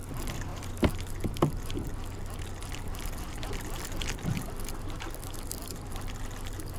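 Water splashing and rushing along the hull of a small boat under way, over a steady low hum from the Mercury Pro XS outboard running at trolling speed. A couple of short knocks come about a second in.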